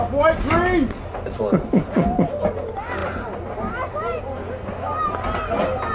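Girls shouting and hollering, several high voices overlapping, with a run of short loud yells about two seconds in.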